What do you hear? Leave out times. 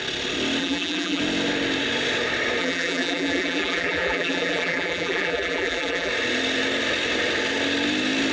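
Dirt bike engine running at speed on a sandy track, its pitch rising and falling as the throttle opens and closes, under a steady rush of wind and tyre noise.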